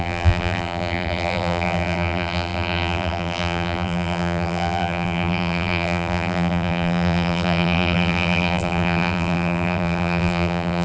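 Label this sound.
diesel locomotive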